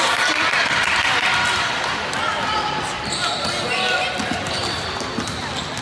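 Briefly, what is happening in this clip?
Gym sounds during a basketball game.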